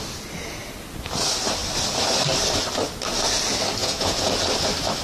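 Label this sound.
fabric rustling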